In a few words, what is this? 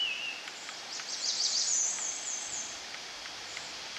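bird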